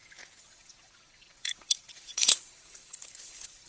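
Shallow creek water trickling under a steady hiss, with a few short sharp clicks about halfway through. The hiss grows louder near the end.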